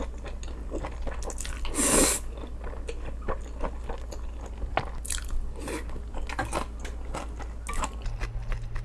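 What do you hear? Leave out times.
Close-miked chewing and biting of grilled beef small intestine (gopchang), with a handful of louder crunches spread through. A steady low hum runs underneath.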